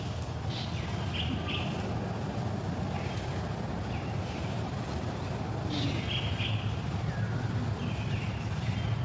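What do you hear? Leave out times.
Birds chirping outdoors.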